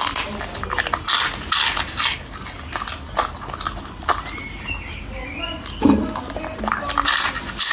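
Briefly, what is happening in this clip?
A Samoyed biting and chewing crispy puffed corn snacks. The crunching comes in several bouts of quick crackling crunches, with short pauses between.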